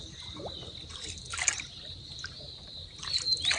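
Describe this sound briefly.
A steady, high insect buzz, with a handful of short water splashes and trickles scattered through it.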